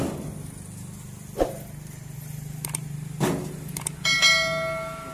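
Pressed concrete blocks being unloaded by hand from a steel truck bed: three sharp knocks, then a metallic clang that rings on for about a second and a half. A low, steady engine hum runs underneath.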